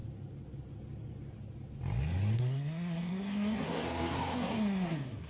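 Off-road 4x4's engine idling low, then revved hard about one and a half seconds in as it climbs a rock slab: the pitch rises, holds and falls away again about three seconds later, with a loud hiss alongside the rev.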